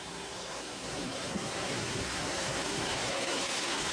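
Subaru Impreza 1.5i-L's EL15 1.5-litre flat-four (boxer) engine free-revved while parked, heard from behind at the exhaust. Engine speed climbs from about a second in and stays high near the end.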